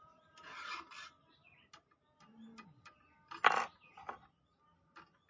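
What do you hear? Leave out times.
A steel file scraped against the base of a small round metal object in three short strokes.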